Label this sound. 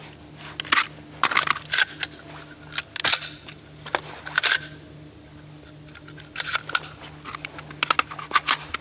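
rifle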